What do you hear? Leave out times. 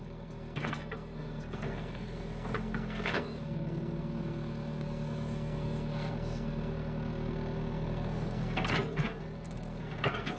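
Excavator's diesel engine running steadily while the arm and bucket dig, its drone shifting slightly with the hydraulic load.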